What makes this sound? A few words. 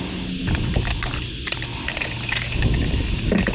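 scissors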